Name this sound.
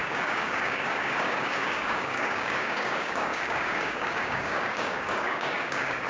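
applause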